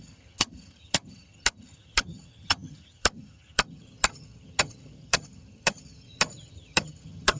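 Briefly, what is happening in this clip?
Hammer blows on a steel drive rod, driving a cabled earth anchor into the ground.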